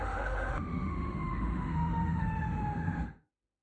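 Emergency vehicle siren wailing over a low rumbling background: the pitch rises, then falls slowly in one long wind-down. It cuts off abruptly about three and a half seconds in.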